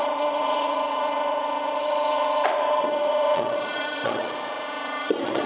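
Polyurethane briquetting press running with a steady, many-toned hum, broken by about six short knocks at which the hum's tone shifts, as a compressed polyurethane foam briquette is pushed out of the die.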